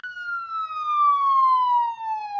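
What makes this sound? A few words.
siren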